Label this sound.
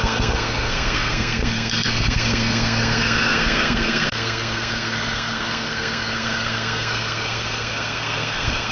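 motor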